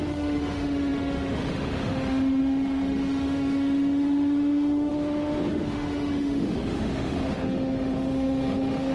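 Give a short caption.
BMW S1000RR's inline-four engine running at a steady cruise, with a held note that dips slightly a few times. Wind rushes over the microphone.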